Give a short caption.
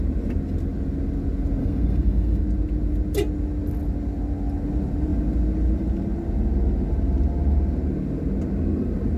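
A car driving along a road: a steady low rumble of engine and tyres, with the engine note rising and falling gently as the speed changes. A few faint clicks are heard.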